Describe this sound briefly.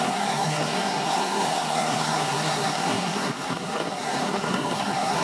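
Jet boat's engine running steadily at speed.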